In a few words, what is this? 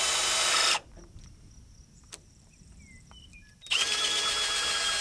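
drill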